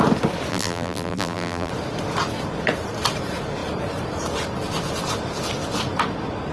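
Handling noise of small objects being moved about: a few soft knocks at the start, then scattered light clicks and taps.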